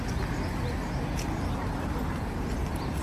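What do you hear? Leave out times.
Wind buffeting the microphone, a steady low rumble, with a few faint ticks over it.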